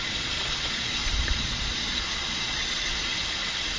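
Steady background hiss with faint steady high tones, and a short low rumble about a second in.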